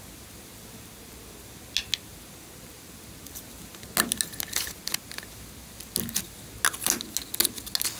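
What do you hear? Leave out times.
Sharp clicks, taps and light clinks of small plastic makeup tubes and caps being handled over a glass bowl.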